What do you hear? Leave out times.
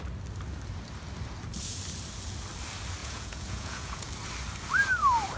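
Open wood campfire crackling with scattered small pops over a low steady rumble.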